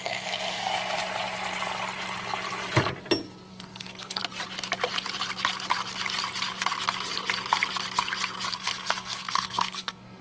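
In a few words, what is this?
running water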